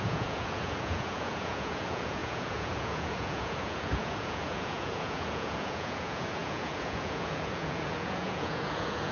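Mountain stream rushing over boulders: a steady, unbroken noise of white water.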